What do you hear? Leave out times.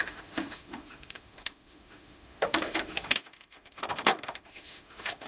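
Small parts being handled and fitted by hand inside a brass model-boat hull: irregular clicks, taps and light scraping of plastic RC servos, their mount and metal fittings, busier in a few spells.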